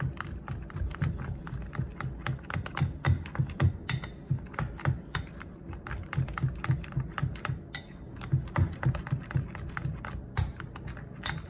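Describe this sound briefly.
Wooden chopsticks beating thick batter in a glass mixing bowl: rapid, irregular clicking and tapping against the bowl, with a few sharper, louder taps.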